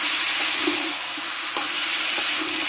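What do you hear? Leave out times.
Mixed vegetables sizzling in a metal kadai as a metal spatula stirs them through a ground mustard-and-poppy-seed paste: a steady frying hiss with the scrape of the spatula and a few sharp taps of it against the pan.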